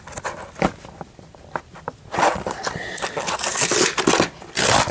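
A cardboard-backed plastic blister pack being pulled apart by hand to free a die-cast toy engine: scattered clicks and crinkles, then louder tearing and rustling rips in the second half.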